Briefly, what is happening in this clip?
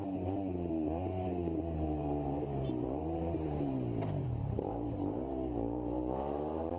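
Motorcycle engines accelerating through the gears, the pitch climbing in each gear and dropping at each shift, over several short cuts. One stretch sounds dull and muffled.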